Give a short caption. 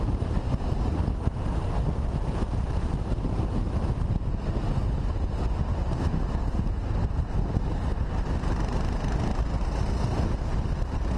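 Motorcycle riding in traffic: steady wind rush on a helmet-mounted camera, with the bike's engine running underneath.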